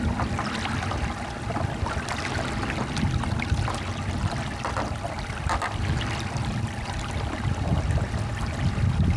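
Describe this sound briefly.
Small waves lapping on open water, a steady wash with scattered small knocks and splashes.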